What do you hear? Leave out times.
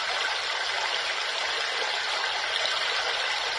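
Waterfall: a steady rush of falling water, bright and hissy with little low rumble.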